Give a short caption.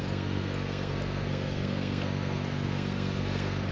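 Steady low hum with many overtones under an even hiss, with a few faint ticks scattered through it.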